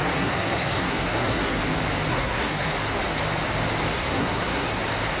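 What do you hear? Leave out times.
Steady hiss with a low hum from a Southeastern Class 395 'Javelin' electric train approaching slowly along the platform line.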